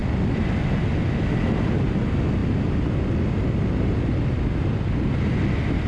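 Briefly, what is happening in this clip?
Steady, loud wind rumble buffeting the microphone of a camera travelling at speed down a mountain road, with a faint high whine that comes and goes.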